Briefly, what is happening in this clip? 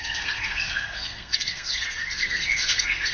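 Small songbirds calling.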